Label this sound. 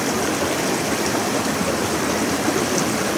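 insects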